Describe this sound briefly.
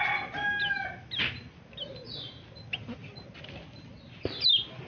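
Outdoor birdsong.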